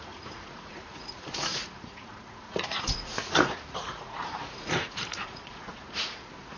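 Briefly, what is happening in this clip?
Miniature pinscher moving and snuffling under a fleece blanket.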